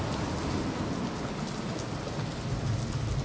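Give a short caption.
Low rumbling wind noise buffeting the microphone, mixed with the wash of ocean surf.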